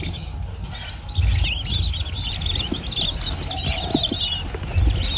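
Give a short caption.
A flock of young blue-breasted quail (king quail) feeding, with frequent short high peeps and chirps and a few gliding calls, over light pecking and scratching in the bedding.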